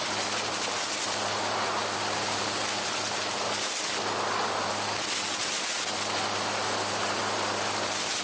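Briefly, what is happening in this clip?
Gyroplane engine and propeller running steadily in cruise flight, a constant drone under a strong rush of air.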